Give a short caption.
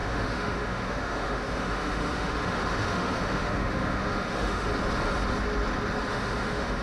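2010 Yamaha R1's inline-four engine running at road speed, with steady wind rush.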